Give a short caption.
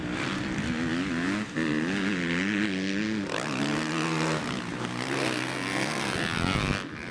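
Motocross dirt bikes racing around the track, their engines revving up and dropping off again and again as the riders shift and work the throttle.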